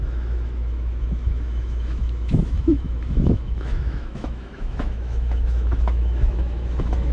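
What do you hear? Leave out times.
Handling noise from a handheld camera carried down a storage aisle.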